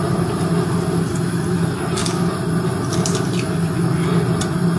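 Steady low hum in the background, with a few faint sharp taps as eggs are cracked and dropped into a dry nonstick frying pan.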